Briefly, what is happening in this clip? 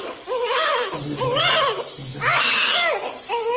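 Newborn baby crying.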